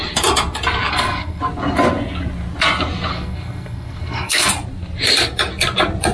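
Scattered metallic clicks and knocks of hand tools working on a unit ventilator's sheet-metal cabinet, over a steady low hum. The loudest clack comes about four and a half seconds in.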